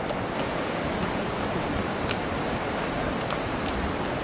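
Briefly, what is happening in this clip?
Steady rushing outdoor noise, with scattered faint clicks and knocks.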